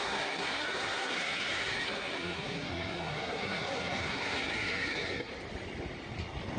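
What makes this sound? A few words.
train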